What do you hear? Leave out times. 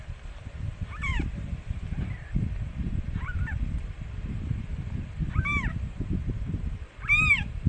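Newborn kittens mewing.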